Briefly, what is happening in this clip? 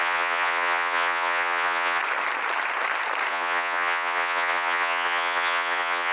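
Audience applauding steadily.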